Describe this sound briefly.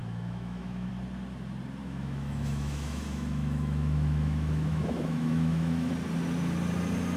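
CrossCountry Voyager diesel-electric unit pulling out of the platform.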